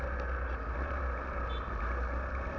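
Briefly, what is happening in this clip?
Kawasaki Ninja 250 FI's parallel-twin engine running under way, its revs climbing and dropping a few times as the bike rides through traffic, over a steady low rumble.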